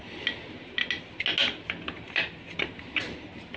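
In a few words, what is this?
hammer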